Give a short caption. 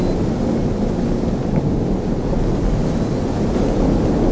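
Strong wind rushing and buffeting the microphone.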